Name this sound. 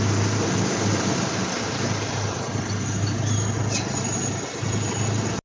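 mechanical hum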